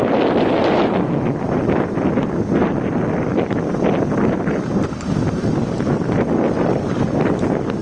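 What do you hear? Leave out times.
Wind buffeting the microphone.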